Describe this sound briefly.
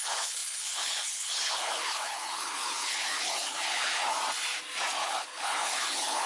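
Numatic Henry vacuum cleaner running, sucking air through its hose and nozzle along car seats and interior trim. The rush of air shifts in tone as the nozzle is pressed against surfaces and lifted off, with brief dips a couple of times.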